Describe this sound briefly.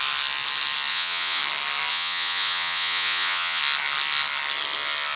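Electric beard trimmer buzzing steadily as it cuts along the neckline of a beard, set to zero with no guard.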